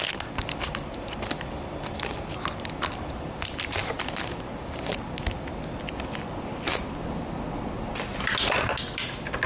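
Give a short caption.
Small clear plastic bag crinkling and rustling in the hands as Nendoroid figure parts are unwrapped.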